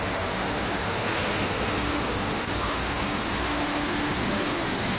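Cicadas droning in the trees: a steady, high-pitched buzz that slowly grows louder.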